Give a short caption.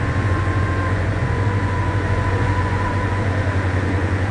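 Diamond DA42 Twin Star's twin engines and propellers heard from inside the cockpit in flight: a loud, steady drone with a low hum and a regular pulsing throb.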